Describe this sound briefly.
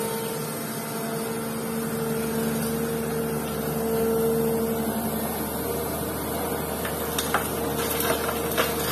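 Komatsu PC200 hydraulic excavator's diesel engine running steadily under load as it digs and swings a bucket of rocky fill.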